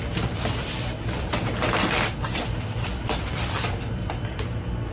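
Thin plastic packaging bag rustling and crinkling as a boot is pulled out of it, with one sharp click about three seconds in.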